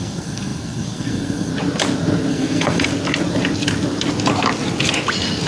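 Scattered sharp clicks and knocks, about a dozen in the second half, from the gear of an anchored prawn net being hauled aboard a small boat, over a low steady hum.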